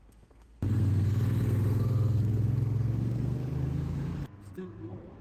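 A loud, steady low engine hum from a motor vehicle, starting abruptly about half a second in and cutting off sharply near the end.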